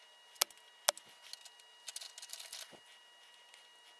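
Two sharp snips of hand wire cutters on the copper conductor ends of Romex cable, about half a second apart, then light scratching and crackling as pliers work at the wire ends.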